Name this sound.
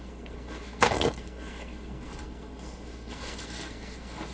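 paper towel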